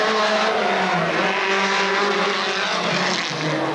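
Off-road race car engines running hard at high revs on a dirt track, the pitch wavering as the throttle changes and dipping about three seconds in before climbing again.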